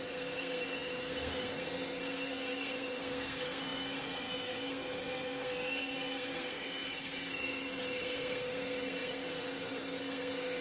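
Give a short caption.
Okuma MB-5000HII horizontal machining center spindle running with a small cutter milling a workpiece: a steady whine of several held tones over a hiss, with a higher tone that keeps breaking in and out.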